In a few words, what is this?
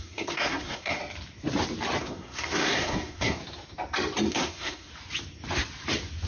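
handling noise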